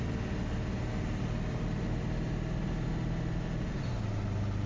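Ford 7.3 Powerstroke turbo-diesel V8 running loud under light throttle, heard from inside the cab of the loaded pickup while the engine is still warming up. Its note drops slightly about four seconds in.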